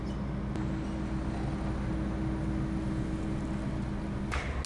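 A low steady hum, then near the end a quick series of sharp metallic clinks as pliers work the retaining pin on a steel crane-jib connecting axle.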